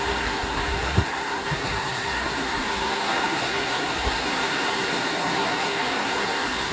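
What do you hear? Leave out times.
Cooling fans of rack-mounted enterprise network and server gear running steadily: a constant rush of air with a steady high whine on top.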